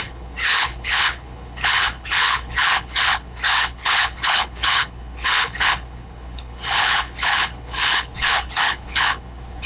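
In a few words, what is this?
airbrush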